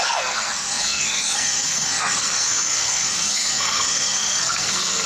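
Tropical rainforest ambience: a steady high-pitched insect drone with scattered short chirping calls, one sharper call about two seconds in.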